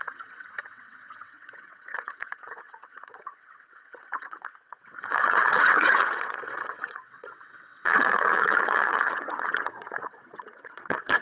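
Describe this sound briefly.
Scuba diver breathing underwater.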